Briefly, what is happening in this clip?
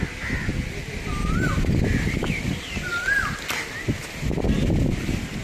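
Gusty wind buffeting the microphone in two strong surges, with crows cawing and a bird giving two short rising-and-falling whistles.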